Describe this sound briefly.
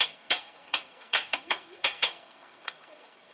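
Metal spatula edges chopping a rolled, filled crepe on a steel griddle.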